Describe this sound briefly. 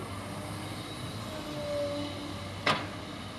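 Excavator and dump-truck diesel engines running steadily.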